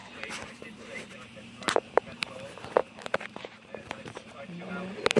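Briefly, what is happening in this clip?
A scatter of sharp clicks and knocks from a phone camera being handled and mounted on a tripod, over faint speech from a video playing in the background.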